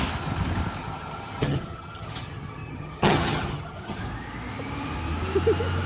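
Automated side-loader garbage truck emptying a bin: a few sharp clattering knocks in the first half, then the engine revs and a whine rises in pitch over the next couple of seconds.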